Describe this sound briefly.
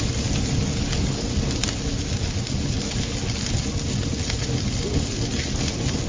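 Wood fire in a fireplace crackling.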